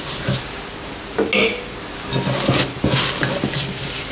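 Hands pressing mashed potato dough flat in a glass mixing bowl: soft, dull thumps, with one sharp clink on the glass bowl about one and a half seconds in.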